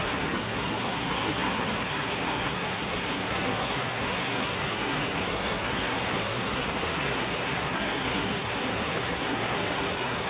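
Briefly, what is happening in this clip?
A large, high waterfall rushing.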